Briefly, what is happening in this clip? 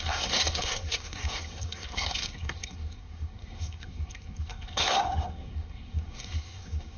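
Water sloshing and splashing in a metal pot as cut radish pieces are rubbed and washed by hand.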